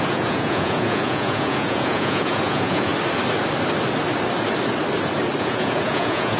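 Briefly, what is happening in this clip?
Heavy summer rain pouring steadily on trees and grass, a loud, even hiss.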